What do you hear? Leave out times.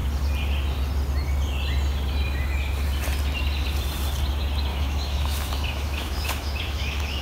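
Many small birds chirping and singing at once, short calls scattered throughout, over a steady low rumble.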